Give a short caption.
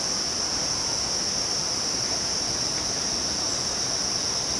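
Midsummer insects droning in a steady high hiss.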